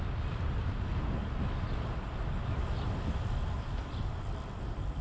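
Wind buffeting the microphone of a camera riding on a moving bicycle: a steady, loud low rumble.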